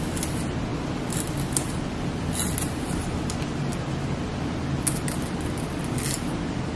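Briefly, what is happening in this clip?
A fine-tooth edge comb drawn through the hair at the hairline, making a string of short, soft scratching strokes, irregularly spaced, over a steady low room hum.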